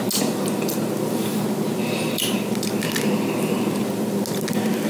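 Boiled crawfish being handled and pulled apart by hand: a few short sharp clicks and soft wet squishes of shell and meat, with eating sounds close to the microphone, over a steady low hum.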